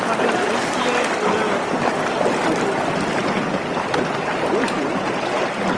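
Soft, steady sea-water noise as calm water laps around a boat, with faint distant voices.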